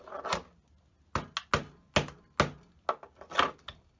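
Mallet striking an old wooden hive box, about ten sharp wooden knocks at two or three a second, bursting the box joint loose so its nails can be pulled.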